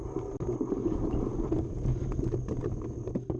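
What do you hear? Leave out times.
Mountain bike being ridden fast over a dirt trail: continuous rumbling tyre noise with frequent irregular clatter and knocks as the bike goes over bumps.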